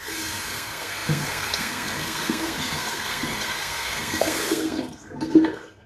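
Bathroom sink tap running as hands are washed under it, pomade being rinsed off, a steady splash that stops about four and a half seconds in. A short thump follows just before the end.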